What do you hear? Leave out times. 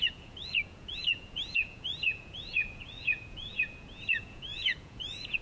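Juvenile lesser spotted eagle calling.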